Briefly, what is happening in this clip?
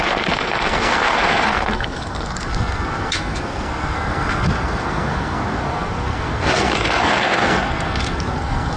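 Ice cubes clattering and rattling as they are tipped into a plastic cooler, in two spells.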